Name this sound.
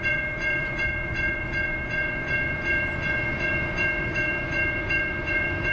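freight train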